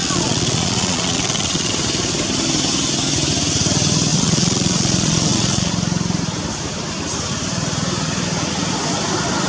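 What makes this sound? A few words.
motor vehicle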